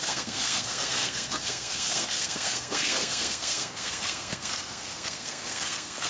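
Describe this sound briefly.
Sleeping bag fabric rustling and rubbing as the bag is rolled up tightly by hand.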